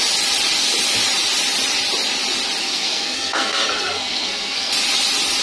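Onions, ginger-garlic paste and chopped tomatoes frying in oil in a pot with a steady sizzle as they are stirred. A spoon clinks against the pot twice, about halfway through.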